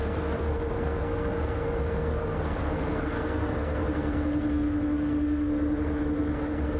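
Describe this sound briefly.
Ultralight amphibious gyroplane in steady cruise flight, picked up by a camera mounted on the aircraft: the engine and rotor run with a steady low rumble and a droning hum that swells and fades slightly, over a constant rush of noise.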